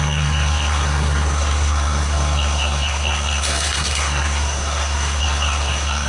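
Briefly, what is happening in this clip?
Outdoor ambience.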